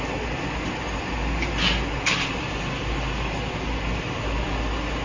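Steady low background rumble of a street-food shop, with two short crisp paper rustles about one and a half seconds in, half a second apart, as flatbreads are handled on paper sheets.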